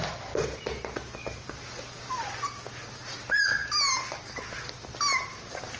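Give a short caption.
Five-week-old dachshund puppy giving several short high-pitched yips and whimpers that fall in pitch.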